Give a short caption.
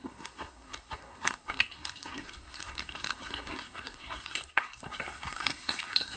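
Close-miked chewing and crunching of a mouthful of rice and spicy braised cutlassfish wrapped in toasted seaweed.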